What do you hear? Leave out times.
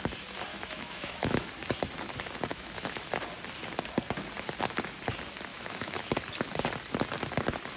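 Steady rain, a constant patter with many sharp, irregular drop hits close by.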